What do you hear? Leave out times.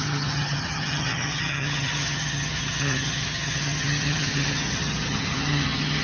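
Engine-driven pressure washer running steadily, with the constant hiss of the high-pressure water jet striking a brick wall.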